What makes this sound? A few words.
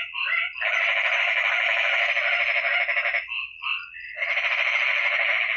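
frogs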